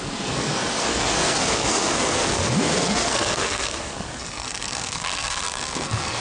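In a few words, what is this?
ocean waves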